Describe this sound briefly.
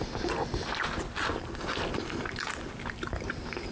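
Close-miked biting and chewing of crispy tempura-battered fried chicken: irregular crunches and chewing.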